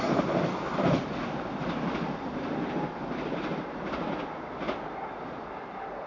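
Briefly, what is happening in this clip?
Greater Anglia Class 720 electric multiple unit passing the platform.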